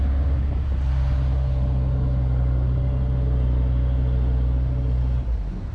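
Heavy diesel engine of a construction machine running steadily with a deep hum. A second, higher steady tone joins about half a second in and drops out shortly before the end, where the engine note briefly changes.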